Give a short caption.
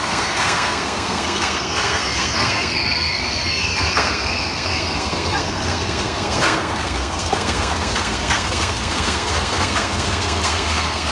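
Big Thunder Mountain Railroad mine-train roller coaster running along its track, heard from on board: a loud, steady noisy rush over a low rumble.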